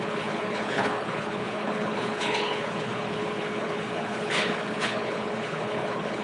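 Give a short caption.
MIG welder arc crackling as a weld bead is laid on steel checker plate.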